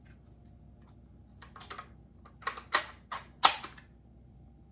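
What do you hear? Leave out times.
Plastic clicks and snaps from a 'Double Shot' break-action toy shotgun blaster being loaded and worked by hand. Foam shells go into the barrels and the hinged barrel is opened and closed.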